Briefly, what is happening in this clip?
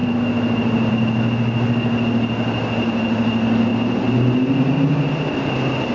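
Two diesel locomotives running slowly past at low speed: a Class 55 Deltic, powered by Napier Deltic two-stroke opposed-piston engines, leading a Class 40. Their engines give a loud, steady low note.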